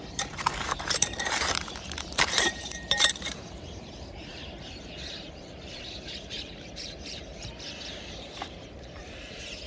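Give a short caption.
Metal blade of a hand scraper scraping and striking gravelly dirt, with pebbles clinking against it and brief metallic rings.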